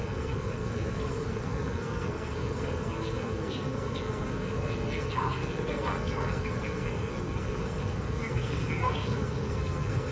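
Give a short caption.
A colony of honey bees buzzing in a steady hum around an opened hive.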